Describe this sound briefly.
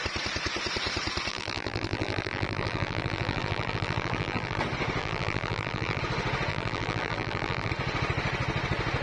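Homemade engine-driven circular saw running steadily, a low engine hum under a high whine.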